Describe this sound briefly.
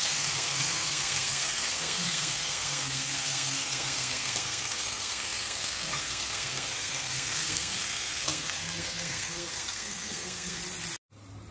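Eggplant chunks frying in hot oil in a wok, a loud steady sizzle.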